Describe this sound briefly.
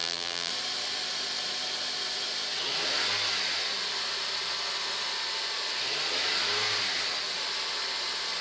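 2004 Honda Element's 2.4-litre i-VTEC four-cylinder engine idling.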